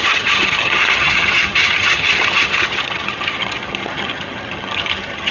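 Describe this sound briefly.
Hamster scratching and shuffling in a glass bowl of bathing sand.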